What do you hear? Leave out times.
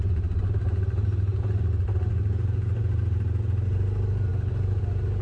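ATV (four-wheeler) engine running steadily during a ride.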